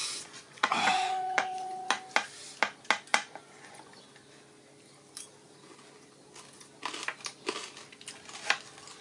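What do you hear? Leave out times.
Metal fork clicking and scraping against a plastic sauce bowl and food tray, in scattered sharp clicks.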